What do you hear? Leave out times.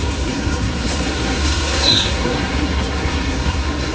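CSX freight train passing close by.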